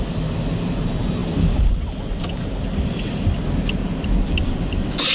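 Steady low road and engine rumble inside a moving Toyota car's cabin, with a brief cough-like burst near the end.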